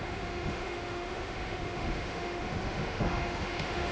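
Steady mechanical hum holding one constant pitch, over an uneven low rumble of wind on the microphone.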